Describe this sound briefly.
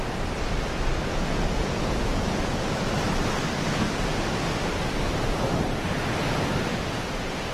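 Wind buffeting the microphone with a heavy low rumble over large lake waves breaking on the shore.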